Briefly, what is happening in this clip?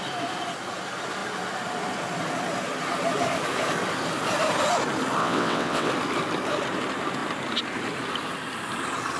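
Model railway trains running on the layout's track.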